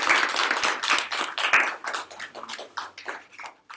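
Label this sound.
applause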